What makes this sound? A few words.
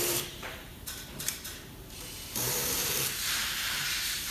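machinery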